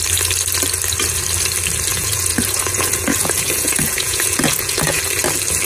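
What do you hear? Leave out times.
Garlic and red onion sautéing in oil in a stainless steel stockpot, giving a steady sizzle. A metal spoon stirs them, clicking and scraping against the sides and bottom of the pot.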